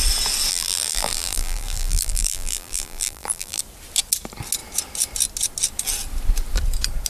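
Climbing carabiners clinking and clicking on a wire cable and bolt anchor as they are unclipped and clipped past the anchor, with a quick run of sharp metallic clicks through the second half. There is a low rumble underneath at times.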